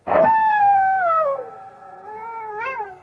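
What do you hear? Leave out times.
Wolf howling: two long howls, the first sliding down in pitch.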